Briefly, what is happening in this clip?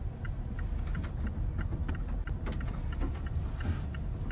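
A car driving, with a steady low rumble of engine, road and wind, and many scattered sharp ticks and taps.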